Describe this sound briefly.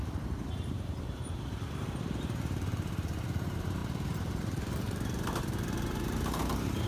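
Motorcycle engine running steadily under way in city traffic.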